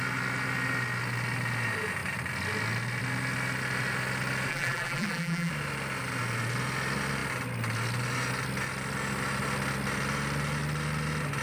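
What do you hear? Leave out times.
Dump truck's diesel engine running.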